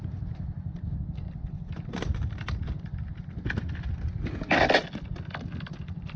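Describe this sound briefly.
Handling noise from a body-worn camera as the angler moves over the rocks with a fishing pole: scattered clicks and rustles.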